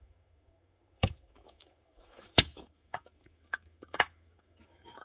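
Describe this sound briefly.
A hatchet splitting short logs into kindling: about seven sharp wooden chops at irregular intervals, with lighter knocks between them.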